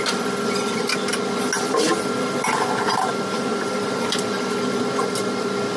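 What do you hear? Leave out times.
Scattered light clicks and knocks of plastic food containers being handled and set down on a stone kitchen counter, over a steady faint hum.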